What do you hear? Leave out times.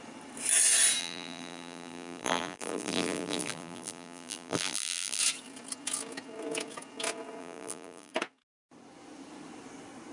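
Dried mung beans and Job's tears being rinsed in water, heard as several short rattling, splashing bursts.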